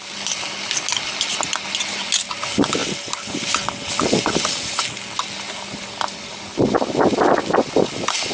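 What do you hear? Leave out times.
Vegetables stir-frying in a black steel wok: a steady sizzle with the scraping and clatter of a wooden spatula turning them against the pan.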